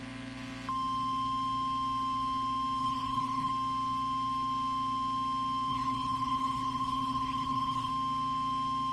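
NOAA Weather Radio warning alarm tone, the 1050 Hz single steady tone that signals a warning broadcast, starting about half a second in over a constant receiver hum.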